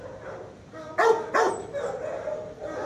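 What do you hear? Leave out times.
Dogs barking in a shelter kennel.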